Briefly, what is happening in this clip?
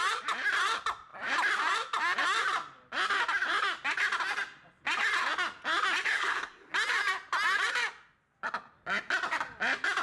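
White-bellied bustards calling together.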